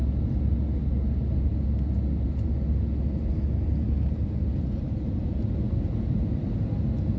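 Steady low rumble of an Airbus A320neo's engines and airflow, heard inside the passenger cabin on approach to land. The deepest part of the rumble eases a little about halfway through.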